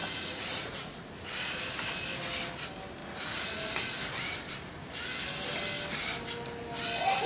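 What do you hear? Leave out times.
Lego Mindstorms NXT card-dealing robot's servo motors and gears whirring in repeated bursts with short pauses between them, as it turns and deals cards one by one.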